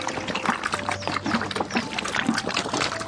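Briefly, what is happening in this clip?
A group of young pigs eating wet feed from a trough.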